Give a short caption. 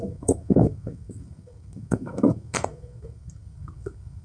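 Scratching and scuffling on a carpet rug.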